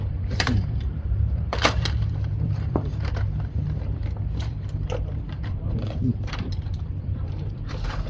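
Scattered metallic clicks and clinks of rope-rescue gear being handled, carabiners and the legs and fittings of a rescue tripod, over a steady low rumble.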